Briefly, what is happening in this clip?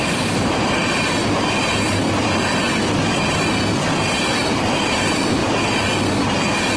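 Freight train of tank cars rolling past, with steel wheels running over the rails in a steady, continuous din.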